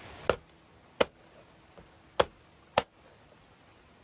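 A cleaver chopping raw chicken on a wooden cutting board: four sharp chops in two pairs.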